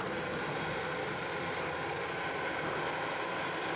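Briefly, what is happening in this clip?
Tata Hitachi ZX450 excavator's diesel engine running steadily under load while the machine swings and moves its arm.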